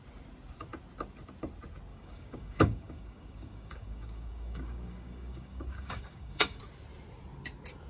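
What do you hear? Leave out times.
Scattered sharp clicks and taps of screws and small hinge hardware being handled and fitted to a car's fuel door, about a dozen in all.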